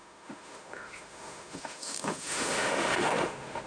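A trailer's wooden pocket door sliding along its track, starting about two seconds in and ending in a sharp knock.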